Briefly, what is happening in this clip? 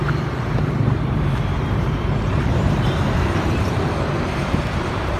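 Hyundai three-axle dump truck's diesel engine idling steadily.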